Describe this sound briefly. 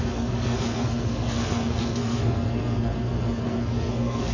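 Steady electrical hum of restaurant kitchen equipment running, with faint light clatter from sandwich-making a few times.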